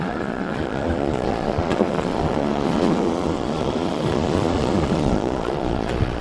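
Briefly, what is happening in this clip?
Sea surf washing among shore rocks, with wind buffeting the microphone.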